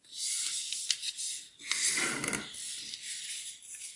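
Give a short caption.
Origami paper being folded by hand.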